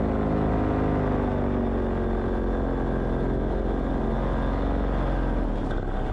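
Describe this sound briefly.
Light aircraft engine running, its pitch falling and rising as the throttle is eased back and opened again, over a heavy low rumble.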